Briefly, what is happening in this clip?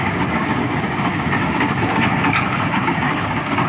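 Rice combine harvester running as it cuts the crop, a steady engine and machinery noise.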